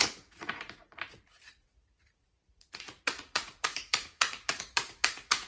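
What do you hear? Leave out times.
A deck of cards being shuffled by hand, the cards slapping and flicking against one another. It comes in several short bursts.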